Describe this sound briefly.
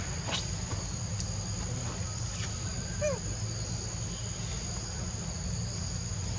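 Steady high-pitched droning of insects in forest undergrowth, two unbroken tones over a low steady rumble.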